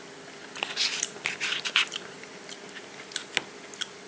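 A person eating a microwaved beef stew and mashed potato meal by the spoonful: a run of close, wet chewing and mouth noises from about a second in, followed by a few sharp separate clicks.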